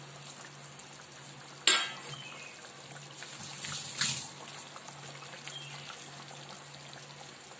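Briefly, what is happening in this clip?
Yogurt curry with fried rohu fish simmering in an aluminium kadai, a steady bubbling and sizzling.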